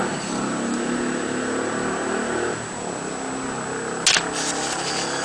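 Willcox & Gibbs sewing machine running with a steady mechanical hum that eases off about two and a half seconds in. A single sharp click about four seconds in is the loudest sound.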